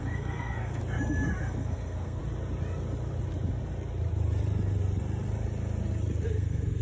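Steady low rumble of a motor vehicle riding along, its engine and the wind on the microphone, swelling a little about three and a half seconds in. A rooster crows briefly about half a second in.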